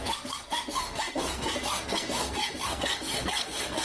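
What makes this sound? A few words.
hacksaw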